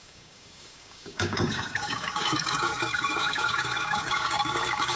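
Water rushing and gurgling down a newly installed bathtub drain, starting suddenly with a sharp click about one and a half seconds in.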